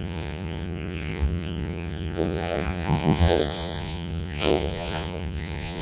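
Insect chirping steadily: a high, pulsed note repeating evenly about four to five times a second, with a few brief knocks near the middle.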